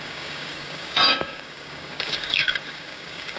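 A single sharp metallic clink with a short ring about half a second in, then a fainter click about a second later, over the steady hiss of an old film soundtrack.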